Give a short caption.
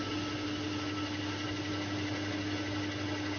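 Old bandsaw running loud and steady, its motor humming, while a length of timber is fed through the blade.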